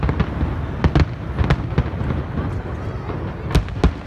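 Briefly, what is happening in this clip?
Fireworks display heard from a distance: aerial shells bursting in quick, irregular succession, sharp bangs over a low rumble.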